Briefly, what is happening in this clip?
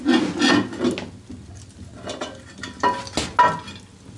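Cast iron Dutch oven and lid clanking and scraping as they are handled with a metal lid lifter.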